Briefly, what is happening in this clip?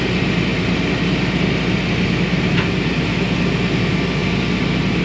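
A steady mechanical hum with a low drone and a thin high tone, unchanging in level throughout.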